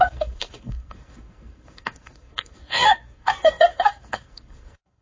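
A few light clatters as a fabric curtain comes down near the start, then a person laughing in short bursts about three seconds in.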